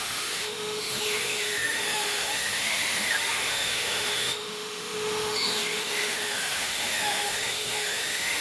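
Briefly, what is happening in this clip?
Small circular saw cutting through floorboards with a shop vacuum drawing dust from it: a steady hum under the saw's whine, which dips in pitch and recovers again and again as the blade bites.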